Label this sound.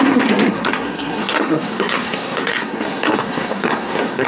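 footsteps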